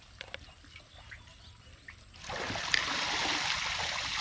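A few faint clicks, then from about halfway in a steady, louder splashing and trickling of shallow water where a man wades beside a boat with a plastic crate of fish.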